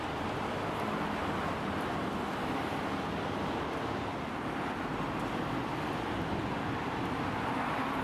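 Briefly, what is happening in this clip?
Steady vehicle and traffic noise: an even rush with a low hum underneath, unchanging throughout.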